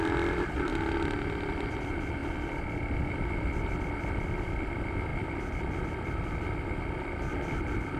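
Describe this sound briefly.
Motorcycle engine heard from the bike's own camera.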